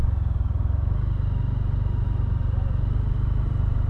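Motorcycle engine running steadily at low speed with a fast, even putter, heard from the rider's seat.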